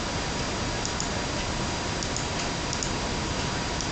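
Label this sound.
clicks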